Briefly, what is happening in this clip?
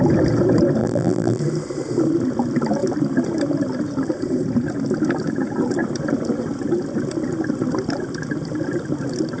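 A scuba diver's regulator exhaust, heard underwater: bubbling in long surges.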